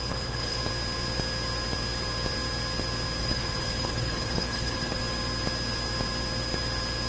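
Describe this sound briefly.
Steady engine and cabin noise of a Cessna 172N at full takeoff power through the climb-out, heard through the intercom as an even hiss with a few faint steady whining tones, unchanging throughout.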